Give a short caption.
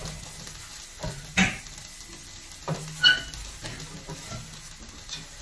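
Wooden spoon stirring rice in a stainless steel pot.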